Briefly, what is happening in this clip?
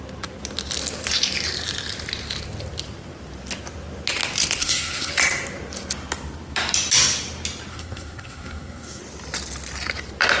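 Slime being peeled, pulled and squished out of plastic tubs and dropped into a tub of mixed slime, with the thin plastic containers crinkling as they are handled. It comes as about a dozen short, irregular bursts of rustling and tearing.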